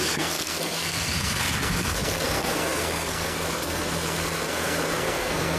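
Steady rushing wind noise on the camcorder microphone as it moves down the ski slope, over a low steady hum from the camera, with one brief click under half a second in.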